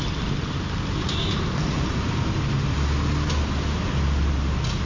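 Honda TMX125 motorcycle's single-cylinder engine running at low speed through a non-stock muffler as the bike rolls in slowly, with a low, steady sound that gets louder for a stretch about three seconds in.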